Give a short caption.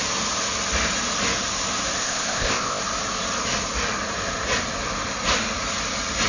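Steam locomotive Clan Line, a Southern Railway Merchant Navy class Pacific, hissing steam steadily at close range.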